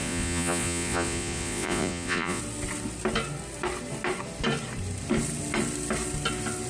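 Onions and sliced hotdogs sizzling in hot oil in a stainless steel pot, with a wooden spatula knocking against the pot as they are stirred. The knocks come irregularly, one or two a second, from about half a second in.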